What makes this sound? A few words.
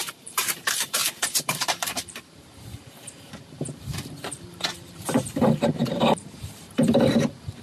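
handling noise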